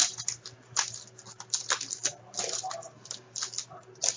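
Plastic wrapper of a hockey card pack crinkling and tearing in irregular sharp crackles as it is ripped open and the cards are pulled out.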